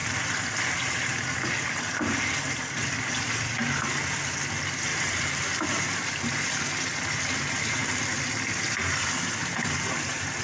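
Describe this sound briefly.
Marinated chicken pieces, with chopped tomatoes and dry spices just added, sizzling and frying in oil in a non-stick wok as a spatula turns them.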